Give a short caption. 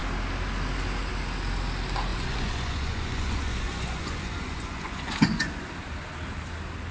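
Convoy vehicles passing close at walking pace: a steady low engine hum with road and tyre noise.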